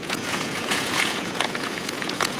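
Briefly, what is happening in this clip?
Rain pattering, an even hiss dotted with many irregular sharp drop ticks.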